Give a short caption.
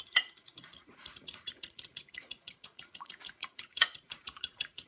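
A metal spoon clinking rapidly against a ceramic bowl as a sauce is stirred.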